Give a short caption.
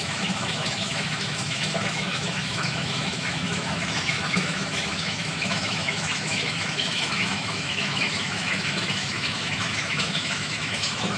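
Steady rush of moving water in an aquarium.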